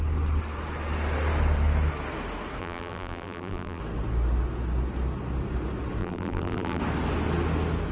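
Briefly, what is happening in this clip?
Heavy trucks rumbling along a dirt road, heard from inside a moving vehicle's cab: a steady deep engine-and-tyre rumble, swelling several times as oncoming trucks pass.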